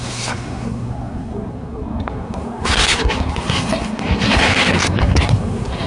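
A smartphone being handled and passed from one person to another, heard on its own microphone: quiet at first, then from about three seconds in fingers rubbing and knocking on the phone give clicks and bursts of rustling, over a faint steady hum.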